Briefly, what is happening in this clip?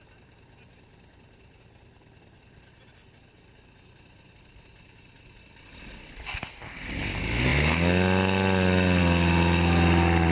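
Airboat's engine and propeller running low.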